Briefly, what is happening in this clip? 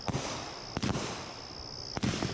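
Multi-shot consumer fireworks cake firing shot after shot.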